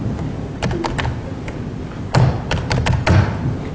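Computer keyboard keys tapped in irregular clusters of sharp clicks, a few faint ones about a second in and several louder ones in the second half.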